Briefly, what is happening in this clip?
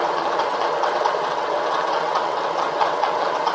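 Vertical milling machine cutting metal with a long end mill: steady motor and spindle whine with a fast, even chatter from the cutter.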